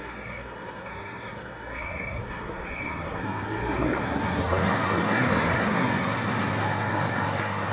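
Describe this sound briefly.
Renault T430 tractor unit's 11-litre six-cylinder diesel pulling away.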